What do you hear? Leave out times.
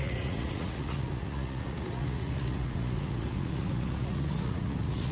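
Street traffic: motor scooters and cars passing on a paved road, their engines swelling and fading as each goes by.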